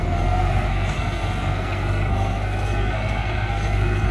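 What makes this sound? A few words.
tractor engine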